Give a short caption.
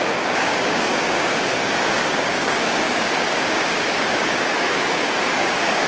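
Ocean surf from a hurricane swell breaking on a rocky shore.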